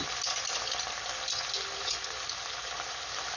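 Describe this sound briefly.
White beans sizzling in a shallow enamel pan as the broth cooks down.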